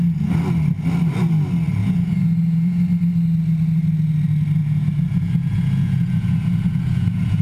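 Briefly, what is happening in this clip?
Supercharged skid-car engine held at high revs through a smoky burnout, its pitch wavering.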